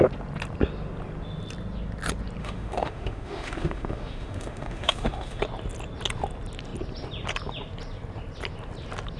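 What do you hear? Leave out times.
Close-miked chewing and crunching of mouthfuls of rice and crunchy fried food eaten by hand.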